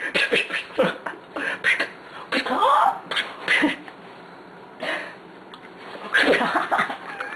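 A teenage boy making silly beatbox-like mouth noises: a string of short pops and bursts, with a sliding vocal squeal about three seconds in and a loud burst near the end.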